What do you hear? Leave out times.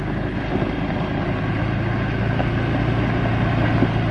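Ford Ranger PX ute's engine working under load as it crawls over a rutted off-road climb.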